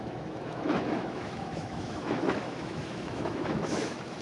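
Wind buffeting the microphone at the harbour edge, with gusts about a second in and again midway, over sea water washing against the pier.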